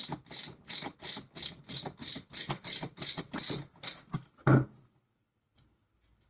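Hand socket ratchet clicking in even strokes, about three clicks a second, as it turns a hub bolt. The clicking stops about four and a half seconds in, followed by a single loud knock.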